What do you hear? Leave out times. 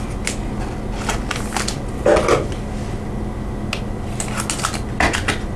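A few faint, scattered clicks and rustles of plastic as a trading card is handled and slipped into a rigid top loader.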